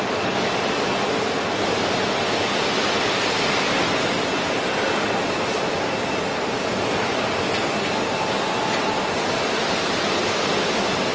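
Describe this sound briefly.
Machine tools running on a factory floor, a steady even rushing noise with no clear rhythm.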